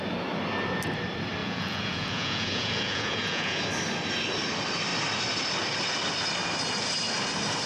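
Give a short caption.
Boeing 767-300ER on final approach, its twin jet engines growing steadily louder as it comes in low and close.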